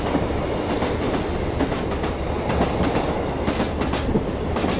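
Vintage passenger train rolling along the track: a steady rumble with occasional clacks as the wheels pass over rail joints.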